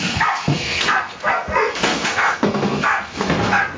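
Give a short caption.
Large dark dog barking over and over in quick succession.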